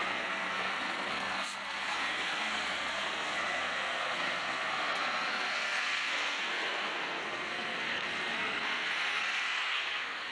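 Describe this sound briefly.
Ikarus 280 articulated bus driving past while towing a broken-down Jelcz 120M bus.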